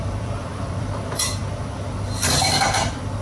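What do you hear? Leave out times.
Kitchen work noise: a steady ventilation hum with scattered knocks and clatters of metal pans and utensils.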